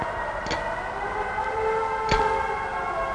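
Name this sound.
siren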